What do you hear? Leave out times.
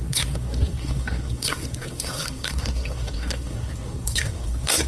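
Close-miked eating: biting into large stir-fried prawns coated in chili paste and chewing them with rice, with many irregular sharp crunches and wet mouth clicks.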